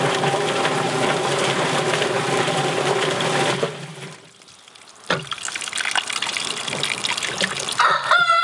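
Yardbird mechanical chicken plucker running, its drum of rubber fingers spinning a bird while a garden hose sprays water into the tub. The motor and spray stop about three and a half seconds in, a single knock follows about a second later, and near the end a rooster crows with one long, steady call.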